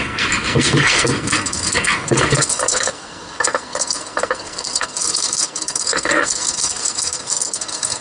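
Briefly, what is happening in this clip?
Metal parts of a bolt-on rear bicycle carrier rack clinking, rattling and clicking as the rack and its clamp and stays are handled and fitted to a mountain bike.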